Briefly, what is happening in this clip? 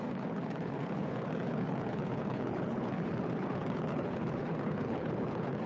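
Steady rumble of a SpaceX Falcon 9 rocket's nine first-stage Merlin engines firing during ascent, about half a minute after liftoff.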